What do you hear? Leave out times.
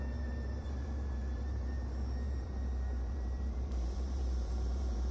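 Diesel engine of a Caterpillar 375L excavator running steadily, heard from inside the cab as a deep, even rumble with a strong low hum.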